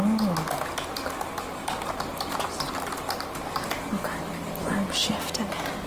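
Typing on an ergonomic computer keyboard: a run of irregular key clicks with short pauses between bursts.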